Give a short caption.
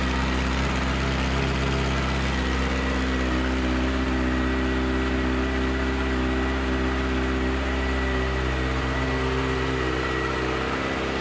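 2009 Kawasaki ZX-6R's 599 cc inline-four, fitted with an aftermarket M4 exhaust, idling steadily.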